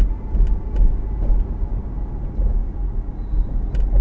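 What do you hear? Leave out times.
Low, uneven rumble of a car driving on city streets, with scattered light clicks and knocks.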